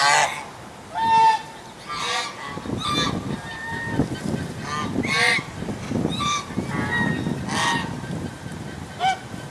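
A flock of domestic geese honking repeatedly, one loud nasal call about every second, some held on one pitch and others broken into quick runs. A low rumble comes in underneath about two and a half seconds in.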